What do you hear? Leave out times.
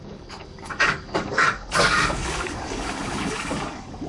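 Boat creaking and knocking on its trailer as the trailer is backed down the ramp into the water.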